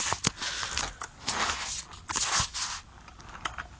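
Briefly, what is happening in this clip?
Handling noise: scattered light clicks and rustling.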